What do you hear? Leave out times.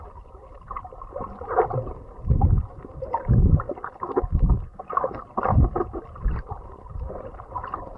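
Muffled water sloshing and bumping heard through an underwater camera's waterproof housing.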